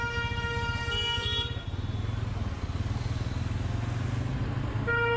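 A vehicle horn sounds twice: a long blast of nearly two seconds, then a shorter one about five seconds in. Under it runs the steady low rumble of a moving motorcycle and road traffic.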